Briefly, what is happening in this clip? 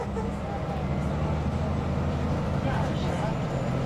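Inside a moving city bus: the low drone of the bus's engine and drivetrain, shifting in pitch a few times as the speed changes, over steady road rumble from the tyres.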